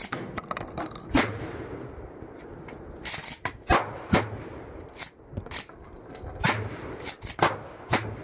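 A shotgun fired repeatedly, about nine loud shots spaced roughly one to two seconds apart, each followed by a short echo. The loudest shot comes right at the start.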